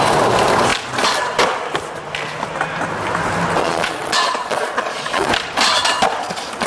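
Skateboard rolling over a tiled plaza, the wheels rumbling and clacking over the tile joints with a string of sharp knocks. Near the end comes a sharp snap as the board's tail is popped for the jump onto the rail.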